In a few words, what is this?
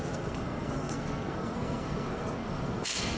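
hands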